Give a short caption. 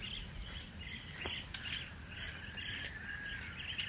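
A high, rapidly pulsing chorus of insects trilling throughout.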